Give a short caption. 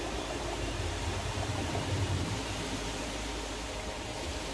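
Steady rushing wind buffeting the microphone on a moving boat.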